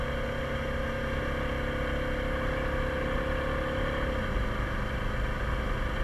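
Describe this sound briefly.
2020 Honda Rubicon ATV's single-cylinder engine running steadily under way, with a low rumble underneath.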